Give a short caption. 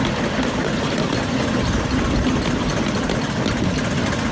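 Miniature coal-fired steam locomotive running along its track, heard from the driver's seat: a steady running rumble of engine and wheels on rail, with many small clicks and knocks.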